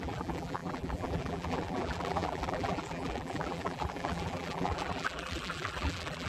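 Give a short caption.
Running noise of a moving Indian Railways express train heard from outside the coach: a steady rush of wheels on the track and air streaming past, with wind buffeting the microphone.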